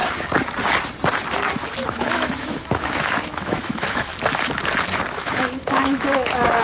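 Several people's footsteps on a rocky dirt trail, an irregular run of short scuffing steps, with indistinct voices talking now and then.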